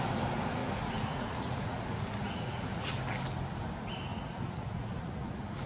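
Forest insects calling: a steady high buzz, with shorter trills that start and stop every second or two layered over it, above a faint low rumble. There is a faint tick about two and a half seconds in.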